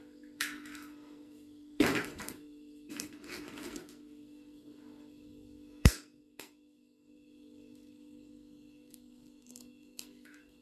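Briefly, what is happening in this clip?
Scattered knocks, clicks and clatters of kitchen work over a steady low hum.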